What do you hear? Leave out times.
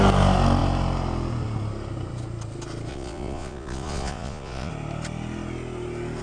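Arctic Cat ATV engine running as the four-wheeler rides past.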